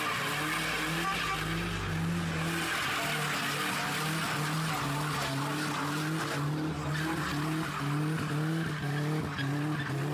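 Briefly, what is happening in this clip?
A car doing a burnout: its engine is held at a steady pitch with small repeated dips, under a continuous loud squeal and scrub from the spinning tyres.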